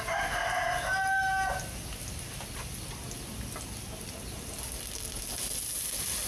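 A rooster crows once, a drawn-out call of nearly two seconds near the start. Oyster mushrooms sizzle in a little oil in a nonstick pan, the frying hiss growing louder in the second half as they are turned with chopsticks.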